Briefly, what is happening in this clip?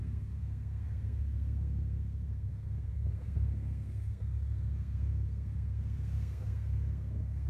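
Boat engine running steadily, heard on board the moving boat as a deep, even rumble, with water and wind noise over it.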